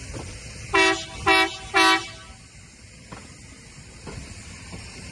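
Train air horn sounding three short blasts about half a second apart, over the low rumble of the Nebraska Zephyr passenger train rolling past on the rails.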